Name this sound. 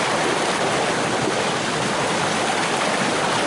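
bubbles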